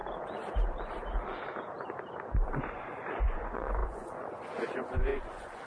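Outdoor mountain ambience on a helmet camera: short low rumbles of wind on the microphone every second or so, with a few soft knocks. A faint distant voice comes in near the end.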